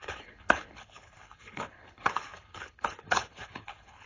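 A Druidcraft Tarot deck being shuffled by hand: a string of irregular soft snaps and clicks as the cards slide and knock against each other.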